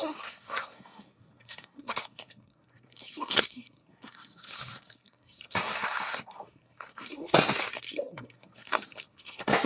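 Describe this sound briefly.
Plastic wrapping on a box of trading cards crinkling and tearing in irregular bursts as the box is unwrapped.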